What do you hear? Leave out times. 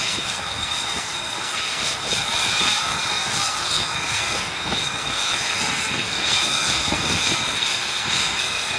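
F-35 Lightning II's single Pratt & Whitney F135 turbofan running at low taxi power: a steady high whine over a rushing noise, holding even throughout.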